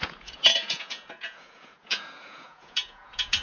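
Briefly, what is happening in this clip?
Cordless impact driver working a bolt loose on the steel base of a folding engine hoist.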